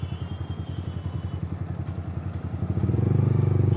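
Yamaha R15 V3 motorcycle's single-cylinder engine running with a fast, even pulsing beat while riding through traffic, growing louder about three seconds in.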